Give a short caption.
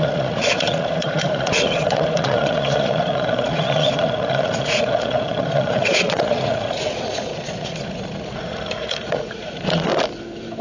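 Bicycle riding along a road, heard from a camera mounted on the bike: a steady rush of tyre and wind noise with frequent sharp clicks and knocks.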